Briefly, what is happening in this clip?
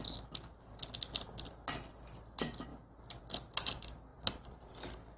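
Dalgona (honeycomb sugar candy) being scraped and picked at with a thin pointed tool to cut out a heart shape: an irregular string of small scratches and clicks.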